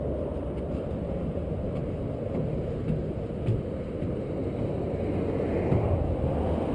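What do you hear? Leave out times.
Steady noise of motorway traffic passing beneath a footbridge, mixed with wind on the microphone.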